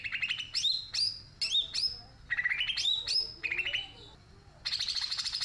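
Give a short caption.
Caged cucak ijo (green leafbird) singing loudly.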